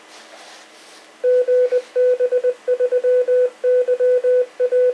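A VHF FM repeater's Morse code callsign identification, heard through a Yaesu FT-897's speaker: one steady tone keyed in dots and dashes, starting about one and a half seconds in.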